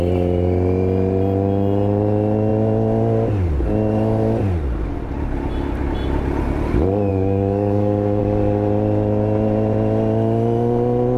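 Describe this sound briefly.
Kawasaki Z900 inline-four motorcycle engine and exhaust under way, its pitch climbing and holding with the throttle. It drops sharply a few times.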